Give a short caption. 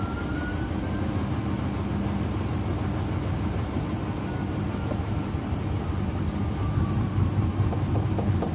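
Hoover front-loading washing machine running with water and suds in the drum.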